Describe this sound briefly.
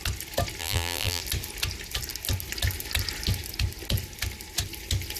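Long wooden pestle pounding garlic cloves into paste in a mortar.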